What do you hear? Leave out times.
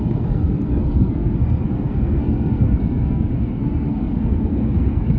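Steady low rumble with a faint, even engine drone: the diesel engines of the self-unloading lake freighter Frontenac, heard across the water.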